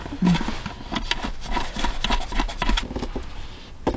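Irregular plastic clicks, knocks and rubbing as a cable is plugged into an EcoFlow River Pro portable power station and its 720 Wh extra battery is handled.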